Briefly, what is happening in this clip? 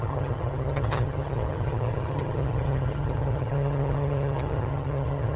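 Semi truck's engine and road noise from inside the cab: a steady low rumble.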